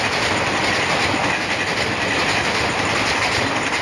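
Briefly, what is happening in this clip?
A WAP-4 electric locomotive and its passenger coaches rush past at speed, the wheels clattering over the rail joints in a steady clickety-clack.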